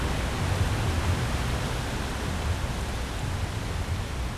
Weekend afternoon late spring, a fresh wind in the poplar trees, drone of a remote sound system
(Sony PCM D50, DPA4060)
Berlin, Germany